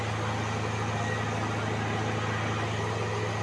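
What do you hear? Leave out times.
Hydraulic excavator's diesel engine running steadily at a constant pitch, with a strong low hum.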